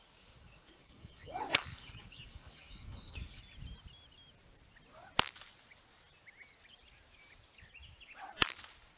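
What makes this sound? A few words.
whip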